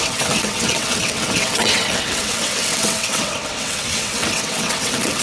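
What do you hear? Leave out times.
Metal ladle stirring and scraping stinging nettle greens in a metal kadai, clinking against the pan.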